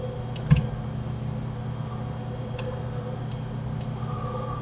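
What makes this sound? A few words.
mouse click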